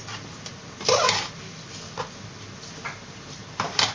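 Metal spoon stirring raw rice stuffing in a large aluminium pot: a short grainy scrape about a second in, then light clicks of the spoon against the pot, sharpest twice near the end, over a low steady hum.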